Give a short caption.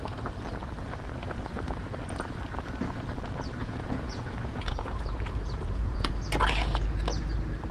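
A wok of pig stomach braising in coconut juice, simmering with a steady bubbling crackle.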